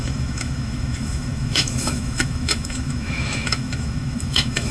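Sprue cutters snipping a part from a grey plastic miniature-kit sprue: two sharp clicks almost three seconds apart, over a faint low hum.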